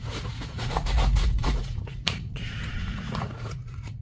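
Yellow padded bubble mailer being torn open and handled, its paper crinkling and tearing in short bursts, with one sharp click a little past halfway.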